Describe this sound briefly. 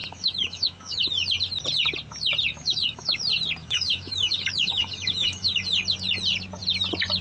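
Chicks peeping without pause: a dense chorus of quick, high, falling peeps.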